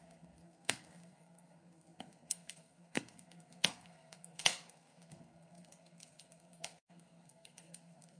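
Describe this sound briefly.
Wood fire crackling in a stove.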